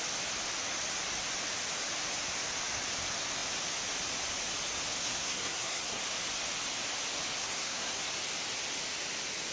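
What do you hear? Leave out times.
Waterfall: water pouring and splashing down in a loud, steady rush.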